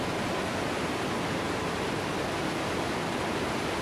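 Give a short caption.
Flood-swollen river rushing over rocks in rapids: steady, unbroken white-water noise.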